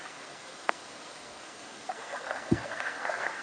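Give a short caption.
Sea kayak paddling.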